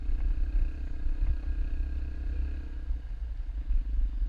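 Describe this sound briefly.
Dirt bike engine running at riding speed on a gravel road, over a heavy low rumble of wind on the microphone.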